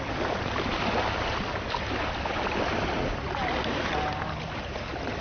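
Beach ambience: a steady rushing noise with faint children's voices now and then, and two small sharp clicks, one about two seconds in and one near four seconds.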